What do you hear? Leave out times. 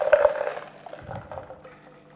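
Stainless steel cocktail shaker tin and strainers: sharp metal clinks as the strainer is fitted.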